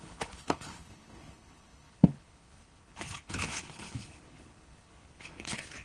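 A TDK AD90 cassette's folded paper J-card being unfolded and handled, with faint rustling and crinkling of the card and a sharp click a little over two seconds in.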